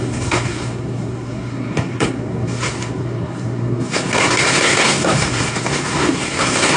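Green plastic bubble wrap being pulled and torn off by hand: a few scattered crinkles and sharp clicks at first, then steadier rustling and crinkling from about halfway through.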